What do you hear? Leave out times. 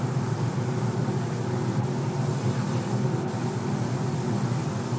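Steady mechanical drone with a rushing hiss of air over it.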